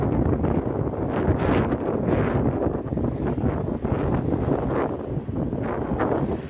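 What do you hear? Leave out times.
Street traffic with wind buffeting the microphone while moving along a road.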